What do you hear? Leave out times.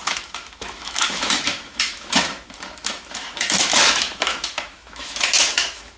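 Stiff ridged plastic plant sleeve crackling and rustling as it is handled and worked off a potted plant. The crackles come in irregular clusters.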